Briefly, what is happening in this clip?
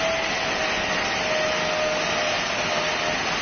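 An electric angle grinder winds down with a falling whine.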